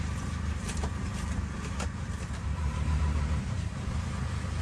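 Auto-rickshaw engine running steadily under way, over a constant hiss of rain and wet road.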